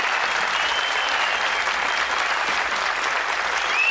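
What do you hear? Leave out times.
Large audience applauding steadily, with several high whistles rising and falling over the clapping.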